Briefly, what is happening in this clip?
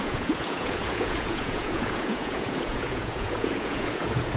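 Shallow river riffle rushing steadily over rocks.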